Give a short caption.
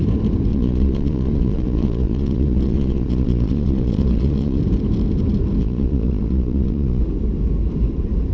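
Steady cabin rumble of a Boeing 737-800 rolling out on the runway just after landing, its CFM56 engines and wheels heard through the window seat.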